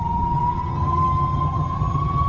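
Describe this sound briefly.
Emergency vehicle siren wailing slowly.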